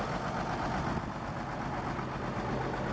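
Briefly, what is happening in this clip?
Case 1070 tractor's 451-cubic-inch six-cylinder diesel engine running steadily.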